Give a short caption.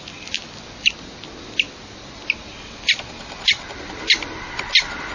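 A bird chick peeping from inside its cracked, hatching egg.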